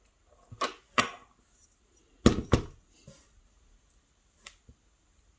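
Fine tweezers and tiny lock pins clicking and tapping against a pin tray as the parts of a gutted lock are laid out: a few separate sharp clicks, the loudest two close together near the middle.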